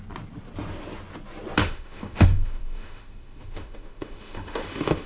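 Plastic DVD cases and a cardboard box being handled, with rustling and three sharp knocks, the loudest about two seconds in.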